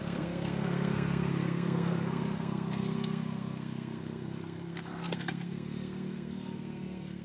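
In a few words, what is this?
vehicle engine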